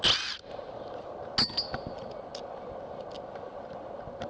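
A wrench with a Torx bit working the pickup coil's screw: a short squeaky scrape as it turns, then a sharp metal clink with a brief ring and a few small clicks, over a steady background hum.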